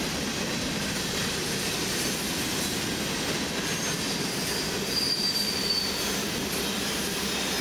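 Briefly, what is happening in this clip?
A CSX freight train of loaded hopper cars rolling past: a steady rumble and clatter of wheels on rail.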